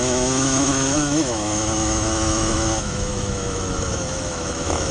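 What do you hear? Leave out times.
Dirt bike engine running under way.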